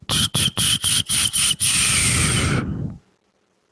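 A person's breath puffing into a handheld microphone held at the mouth: six short puffs, about four a second, then one longer exhale that fades out about three seconds in.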